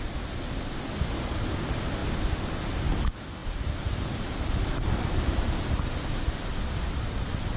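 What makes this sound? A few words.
wind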